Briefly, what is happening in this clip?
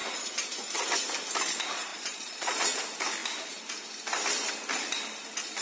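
Fully automatic saw blade machine running.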